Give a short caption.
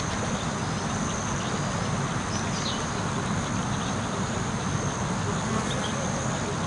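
Outdoor nature ambience: a steady high-pitched insect drone over a low hiss, with scattered short bird chirps and a run of quick, evenly spaced ticking calls in the first part.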